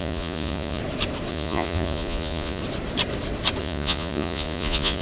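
A knife blade sawing back and forth through a rope with rapid, even rasping strokes, several a second. A few strokes come out louder in the second half.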